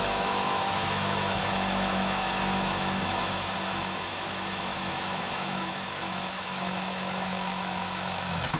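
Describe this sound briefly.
Cordless drill running steadily under load as a long bit bores into the very hard steel of a school bus wall panel.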